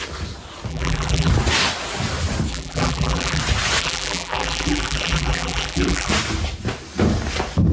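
Rustling and swishing of padded hip-protector shorts being pulled on, with shuffling footsteps and a series of soft knocks and thumps on a wooden floor, sharper and more frequent near the end.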